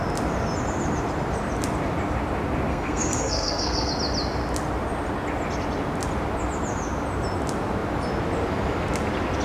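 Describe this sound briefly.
Steady outdoor background noise with small songbirds calling in short high chirps throughout.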